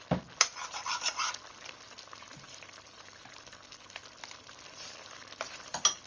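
A metal spoon and a wooden fork knocking against the pot and stirring through a pot of prawns in sauce, with the pot sizzling quietly underneath. Sharp knocks come about half a second in and again twice near the end.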